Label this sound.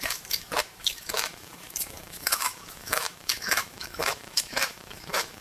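chewing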